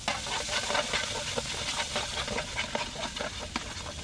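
Ginger paste frying in hot oil with whole spices in a large aluminium pot, a steady sizzle full of small crackles as it is stirred with a metal spatula. The sizzle jumps up about a third of a second in.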